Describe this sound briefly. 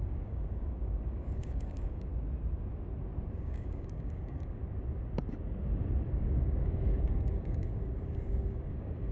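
Wind rumbling on the microphone.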